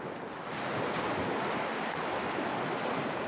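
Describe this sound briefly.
Gentle surf washing up onto a sandy beach.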